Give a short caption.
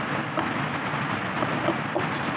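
Rubber brayer rolling through tacky printing ink and over a carved woodblock, giving a steady sticky rubbing sound, with several sharp knocks along the way.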